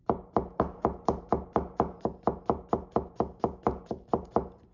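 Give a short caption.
Honyaki gyuto slicing a raw potato thinly, each stroke ending in a crisp tap of the blade on the cutting board.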